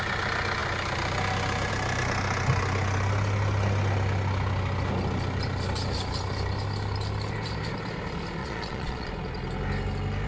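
Small cab-over pickup truck's engine running steadily with a low hum as the truck pulls away on a dirt track, growing a little fainter toward the end. One short knock about two and a half seconds in.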